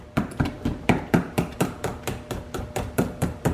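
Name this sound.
potato masher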